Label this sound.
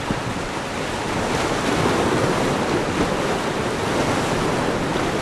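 ocean waves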